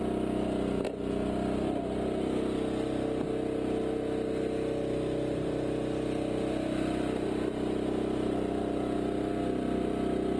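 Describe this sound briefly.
Gas engine of a 20-ton Powerhorse horizontal log splitter running steadily at working speed.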